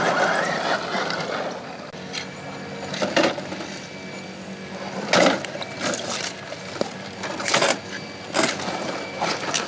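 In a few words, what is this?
RC truck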